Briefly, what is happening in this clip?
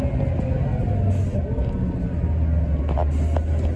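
A 1990s city bus on the move, heard from inside the passenger cabin: a steady low engine and road rumble with a faint whine that rises and falls in pitch.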